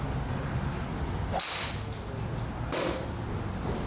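Two sharp golf-driver strikes on a ball, about a second and a half apart. The first has a short, high metallic ring.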